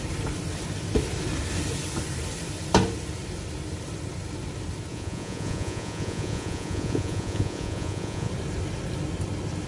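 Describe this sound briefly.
Chicken curry sizzling steadily in a stainless steel pot on the hob, with a few sharp knocks against the pot.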